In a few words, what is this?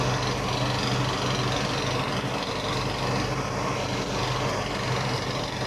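background hum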